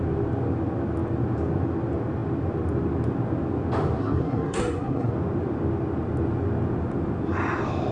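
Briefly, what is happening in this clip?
A 1982 West Coast (Payne) hydraulic elevator travelling up: a steady hum with several pitched tones, mixed with the cab's ventilation fan. A few sharp clicks come along the way.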